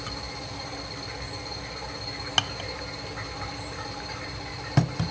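Vacuum pump running steadily with a faint whine, drawing suction through a glass filter funnel and flask during vacuum filtration. Two short sharp clicks break in, about two and a half seconds in and a louder one near the end.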